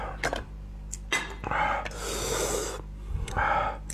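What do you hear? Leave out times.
Several loud breaths drawn in and out through the mouth, one long and hissing, with a few small sharp clicks of snail shells being pried apart by fingers.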